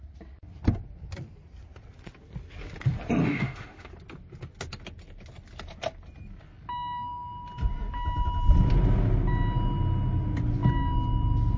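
Keys jangling and clicking at the BMW X5 E53's ignition, then a warning tone beeping in long repeated notes and the engine cranking and starting about eight seconds in, settling into idle with its revs slowly falling.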